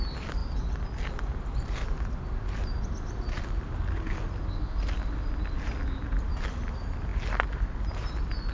abandoned container terminal, Berlin - short walk, ambience
short walk on a former container termina area. the place seems abandoned, rotten buildings, lots of debris and waste, somes traces of past usage. but it's weekend, so things may be different on a workday.
(SD702, DPA4060)
Berlin, Germany